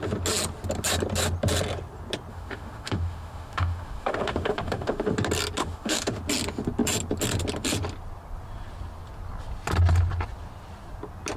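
Ratchet wrench clicking in quick runs as two 10 mm bolts are backed out of a grab handle, with a heavier knock about ten seconds in.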